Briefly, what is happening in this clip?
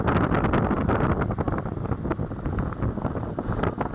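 Wind rushing over the microphone, mixed with the engine and road noise of the small motor vehicle being ridden in, steady throughout.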